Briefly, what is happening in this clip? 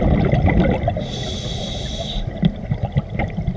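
Scuba diver breathing underwater through a regulator.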